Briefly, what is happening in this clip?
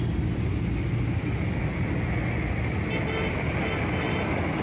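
Royal Enfield Classic 350's single-cylinder engine idling steadily, heard at its exhaust.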